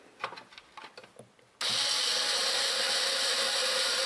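A few light handling clicks, then about two seconds in a cordless screwdriver starts and runs steadily, driving a fine-thread screw through the mixer's plastic base into its metal housing.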